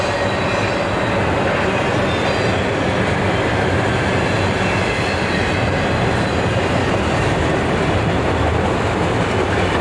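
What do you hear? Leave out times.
Freight train's autorack cars rolling past, steel wheels running on the rails in a steady loud rumble.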